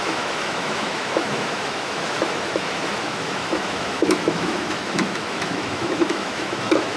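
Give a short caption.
Hand screwdriver driving home the screw that holds a MIG welder's wire-feed drive roll: scattered small clicks and taps of metal on metal over a steady background hiss.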